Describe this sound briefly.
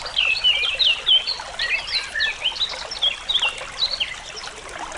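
Small birds twittering in three long bouts of rapid, high chirps over a faint steady hiss.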